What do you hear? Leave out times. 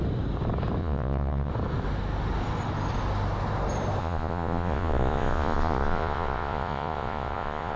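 Wind rushing over a handlebar-mounted GoPro action camera while cycling, with steady tyre and road rumble and short rattles from bumps.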